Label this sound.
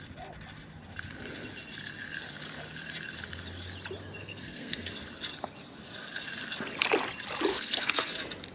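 water splash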